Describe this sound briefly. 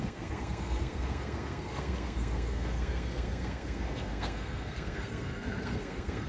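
R68 subway train passing and drawing away along an elevated steel track.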